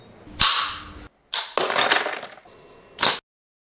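Sharp snaps and impacts from mousetrap-powered steel-ball shots: one hit about half a second in that rings out briefly, a small cluster of hits around a second and a half, and the loudest single snap a little after three seconds.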